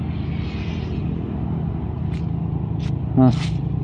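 Steady low background rumble outdoors, with a few faint clicks. A man gives a short 'à' near the end.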